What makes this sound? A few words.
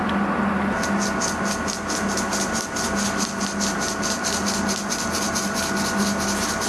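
sieve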